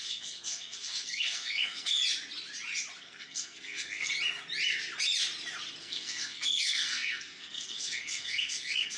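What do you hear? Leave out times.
Chopi blackbirds calling and singing: a dense run of rapid chattering and whistled notes that keeps going with only brief lulls.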